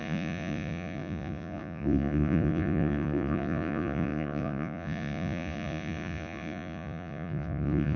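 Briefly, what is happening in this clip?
Scuba diver breathing through a regulator underwater.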